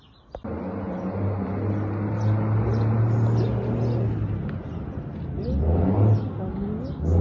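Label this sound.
truck engine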